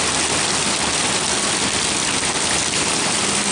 Lake Shore East Park East Water Garden In between Fountains
Recorded on a zoom H4N. This is the sound when standing in between the fountains on the quieter East Water Gardens part, walking around the fountain near the end.